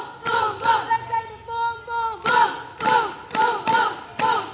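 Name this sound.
chanting group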